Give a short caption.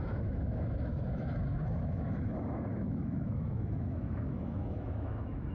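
F-35 Lightning II fighter jet flying low on approach with its landing gear down: a loud jet rumble with a thin high whine that slowly falls in pitch.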